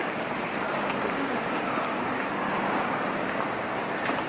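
Busy shopping-street ambience: a steady murmur of indistinct voices and general bustle, with one sharp click about four seconds in.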